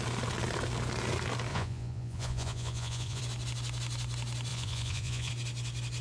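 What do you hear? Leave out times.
Reformed gym chalk being crushed and crumbled between bare hands.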